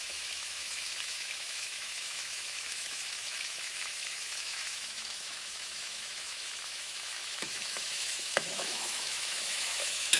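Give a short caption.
Chicken pieces sizzling as they fry in hot oil in an aluminium pot: a steady hiss, with occasional sharp clinks as the metal ladle stirs and touches the pot.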